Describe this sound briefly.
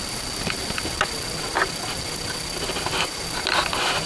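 Pet dumbo rats scrabbling and rustling in soft fleece bedding.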